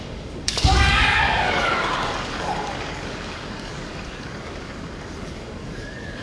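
Kendo shouts (kiai) echoing in a large hall: one call at the start, then a sharp crack of a strike followed by a long shout that falls in pitch and dies away over about two seconds, and another short shout near the end.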